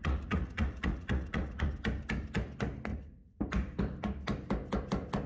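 Rapid, even hammer taps, about five a second, with a brief break just past halfway, driving a plastic stand-in for the wheel bearing into the machined bore of a front hub carrier.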